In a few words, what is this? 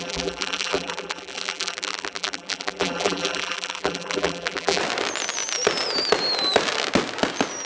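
bangs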